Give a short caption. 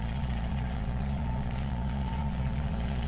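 A farm vehicle's engine running steadily at low speed.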